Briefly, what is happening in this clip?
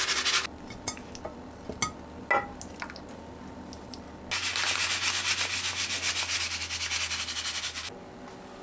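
Rubbing or scraping noise in three separate stretches that start and stop abruptly.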